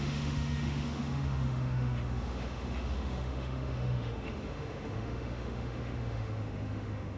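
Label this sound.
grackle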